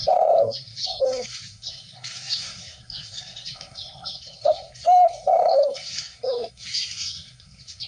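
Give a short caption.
Spotted dove cooing.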